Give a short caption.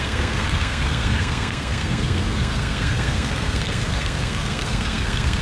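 Heavy rain falling steadily on pavement and foliage.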